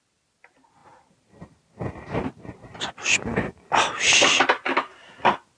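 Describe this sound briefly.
Hard plastic of a Meiho VS-7055N tackle box and a rod-holder mounting plate knocking and clicking as they are handled and fitted together.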